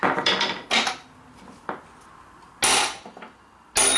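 Small sledgehammer striking a steel cup to drive a worn ball joint out of a Ford/Lincoln front control arm: a quick cluster of clanging blows, a lighter tap, then two heavy ringing blows about a second apart as the joint works loose.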